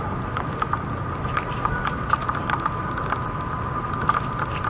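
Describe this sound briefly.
Maltese puppy's claws ticking and pattering on a vinyl floor as it moves and rolls about.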